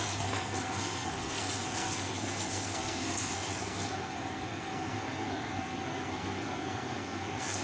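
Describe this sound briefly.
Electric arc welding on a steel pipe guide.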